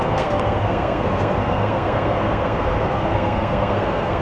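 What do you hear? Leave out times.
Steady in-flight cabin noise of a Boeing 747-8 heard from inside the cabin: an even rush of engine and airflow noise.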